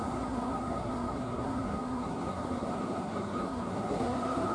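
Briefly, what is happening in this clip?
Erie-heritage GP40PH-2B diesel locomotive pulling an NJ Transit commuter train into the station. The engine's drone grows louder as it approaches, while a regular bell-like ringing and evenly spaced wheel clicks over the rail joints run for the first two-thirds.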